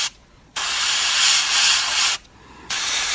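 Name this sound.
airbrush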